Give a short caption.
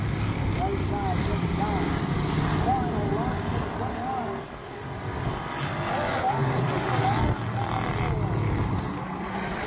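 Street stock race cars running laps of an oval, their engines droning steadily from across the track.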